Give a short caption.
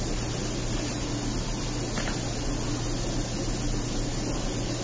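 Steady hiss with a faint low hum, the recording's background noise.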